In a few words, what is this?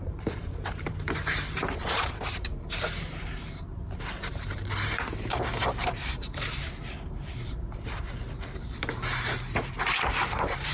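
paper pages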